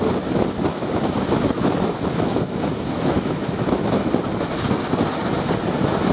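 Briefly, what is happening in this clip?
Steam-hauled train running at speed, heard from an open carriage window: a steady rush of rolling and wind noise.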